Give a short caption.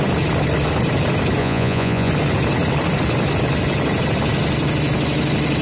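High-pressure (up to 400 bar) belt-driven piston air compressor running steadily, a loud continuous mechanical clatter over a low, even hum.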